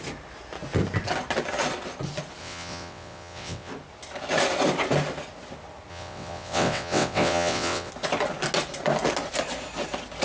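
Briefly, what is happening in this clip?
Small cardboard box being opened and handled: the flap torn and pulled open and the box turned about, with many irregular clicks, scrapes and rustles as the bagged bricks and instruction manual come out.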